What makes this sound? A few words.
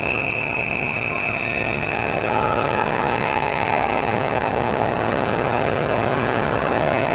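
whistle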